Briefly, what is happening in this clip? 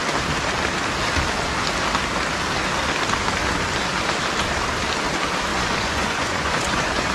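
Steady rain falling on dense leafy foliage.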